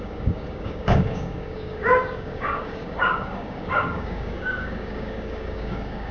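Puppies giving five short, high yips, about one every half second, between about one and a half and four and a half seconds in, with a single sharp click about half a second in.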